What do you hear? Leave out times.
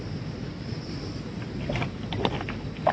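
Water splashing from a plastic bottle as a face is washed.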